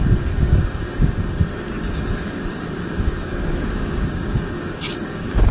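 Wind buffeting an outdoor microphone in a low, uneven rumble. Near the end come a short, high wavering chirp and, just after it, a brief rustle with a low thump.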